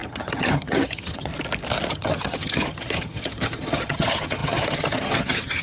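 Plastic wrapping being torn off a cardboard trading-card box and crumpled in the hands: a dense run of crinkling and crackling with short tearing sounds, easing off near the end.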